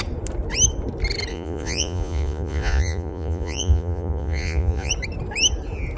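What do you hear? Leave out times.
Wild birds at a seed feeder calling: many short, high chirps and squawks scattered throughout.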